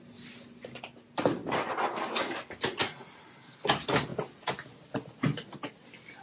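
Hotel room door being opened and handled, with a series of clicks and knocks from its latch and handle and the wheeled suitcase being brought through.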